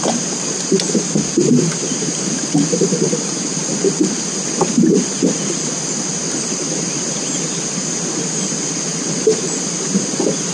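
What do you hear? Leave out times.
Scattered light knocks and rustling of gear being handled in a fishing boat, over a steady high-pitched buzz.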